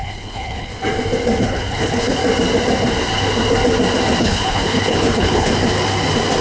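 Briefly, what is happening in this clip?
An E235-series Yamanote Line electric train passes over the level crossing.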